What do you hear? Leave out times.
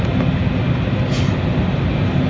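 Jet airliner cabin noise on final approach: the steady sound of the turbofan engines and rushing air, with a steady hum.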